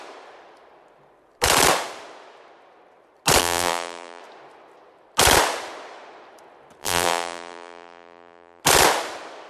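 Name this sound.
handgun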